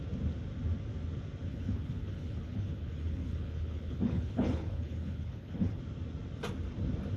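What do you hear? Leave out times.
Passenger train running, heard from inside the carriage: a steady low rumble of wheels on the rails.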